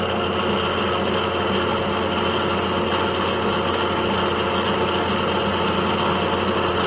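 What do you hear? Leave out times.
Milling machine spindle running steadily while it cuts into a metal hub, drilling the hole for a dowel-pin key.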